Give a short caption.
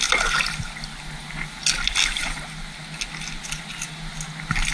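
A hooked striped bass thrashing and splashing at the surface against the side of a kayak, with water sloshing.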